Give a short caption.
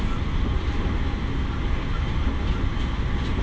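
E501 series electric train running, heard inside motor car MoHa E501-2: a steady low rumble of wheels and running gear on the rails. A faint high whine fades in and out over it.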